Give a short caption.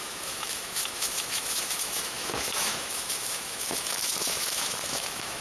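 Two Abyssinian kittens' paws scuffing and scratching on a quilted bedspread as they scamper and pounce: scattered soft taps and scrapes.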